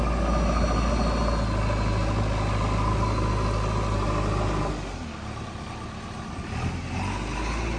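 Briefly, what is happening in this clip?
JCB 3DX backhoe loader's diesel engine running and revving as the machine works.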